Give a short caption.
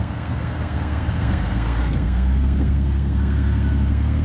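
Lifted Ford Ranger pickup's engine running at a steady idle on the rocks.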